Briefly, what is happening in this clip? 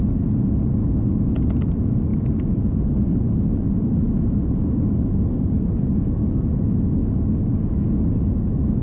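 Steady low rumble inside the cabin of an Airbus A330-200 rolling on the ground toward takeoff: engine and wheel noise at an even level, without the rising roar of the takeoff run.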